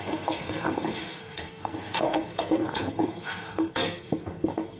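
Steel ladle stirring thick ground tomato in a stainless steel pot, clinking against the pot's side several times. Under it the tomato sizzles in hot oil, fading gradually.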